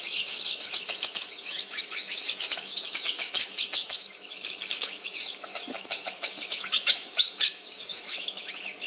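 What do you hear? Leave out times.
Asian pied starling (jalak suren) chattering nonstop in a fast stream of high notes.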